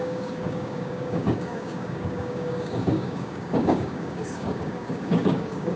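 Odakyu RSE 20000 series Romancecar electric train running, heard from the front cab: a steady rumble of wheels on rail, with sharp knocks over rail joints every second or so. A steady hum dies away about halfway through.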